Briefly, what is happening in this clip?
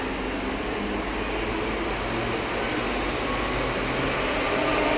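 ScotRail electric multiple-unit train pulling out of an underground platform. Its motors whine, climbing in pitch as it gathers speed, over a steady rumble of wheels on rail.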